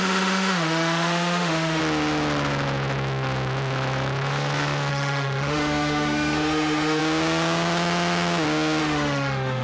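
Supermoto motorcycle engine running loud from onboard as the bike laps a track, its pitch dropping in steps at gear changes about a half and one and a half seconds in, climbing slowly, jumping up just before the middle, then falling away in steps near the end.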